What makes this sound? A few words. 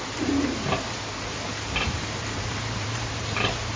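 pig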